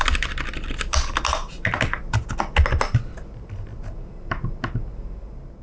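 Typing on a CIDOO ABM066 Alice-layout mechanical keyboard with pre-lubed Cidoo Silent Blue linear switches: a quick run of keystrokes that thins out and grows fainter after about three seconds.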